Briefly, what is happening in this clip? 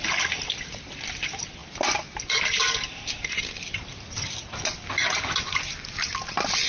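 Goat trotter pieces being washed by hand in a steel bowl of water: splashing and dripping, broken by several sharp clinks and knocks of bone and steel bowls against each other.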